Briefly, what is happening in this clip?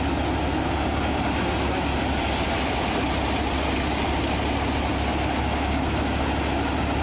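Tractor-driven paddy thresher running steadily under load as rice straw bundles are fed into its drum. The Sonalika tractor's diesel engine drives it at a constant speed.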